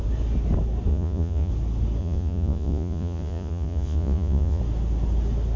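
Wind buffeting the microphone on a moving boat, over the steady low drone of the boat's engine.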